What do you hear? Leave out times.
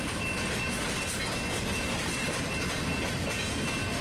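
Freight cars rolling past, wheels clattering on the rails with a steady high squeal.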